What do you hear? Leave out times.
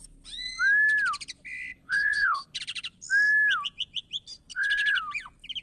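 Asian pied starling calling: bursts of rapid, clicky chatter and trills.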